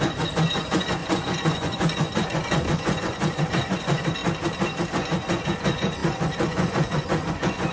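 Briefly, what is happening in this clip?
CASE steam traction engine exhaust chuffing in a fast, even rhythm as it hauls a plough under load.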